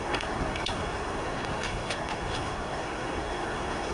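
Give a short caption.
Scattered light clicks and taps of plastic being handled: a bottle cap, a small cup and a plastic measuring pitcher.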